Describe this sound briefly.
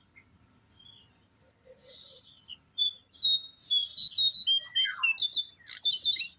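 Lesser shortwing (cingcoang coklat) singing: phrases of rapid high-pitched chirps and trills broken by short pauses.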